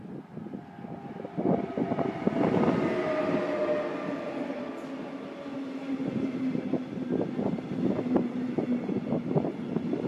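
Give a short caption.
Electric locomotive and double-deck regional coaches rolling past close by, wheels clicking over rail joints again and again.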